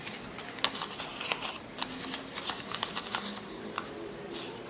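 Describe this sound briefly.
Clear plastic packaging bag crinkling and crackling in the hands as a replacement soldering-iron heating element and its paper label are taken out and handled, with a busy run of small sharp crackles.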